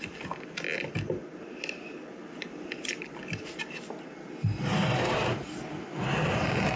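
Handling noise from a studio monitor: faint clicks and rustles as fingers work at its back-panel terminal plate. About four and a half seconds in come louder stretches of scraping and rubbing as the speaker cabinet is turned around on the desk.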